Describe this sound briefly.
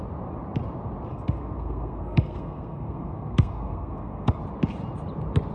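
Basketball bouncing on an outdoor court.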